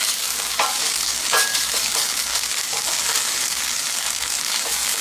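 Fried rice sizzling in a hot pan while a wooden spatula stirs it, with a few short scrapes of the spatula against the pan over a steady hiss.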